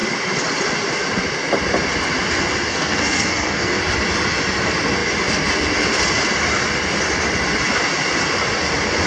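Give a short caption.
Loaded grain hopper wagons of a long freight train rolling steadily past, an unbroken noise of steel wheels running on the rails.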